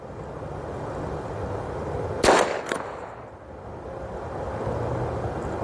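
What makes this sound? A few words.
revolver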